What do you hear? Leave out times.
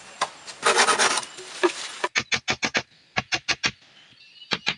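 A wood fire burning under a cooking pot, with birds chirping and an insect's steady high tone.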